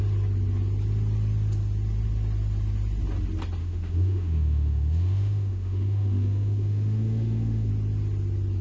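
Jeep engine droning steadily at low speed on a rocky dirt trail, heard from inside the open cab. About halfway through, the engine note dips lower for about a second, then comes back up.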